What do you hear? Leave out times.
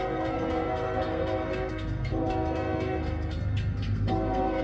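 Diesel freight locomotive's air horn sounding a series of long and short blasts for a grade crossing over the low rumble of the approaching train.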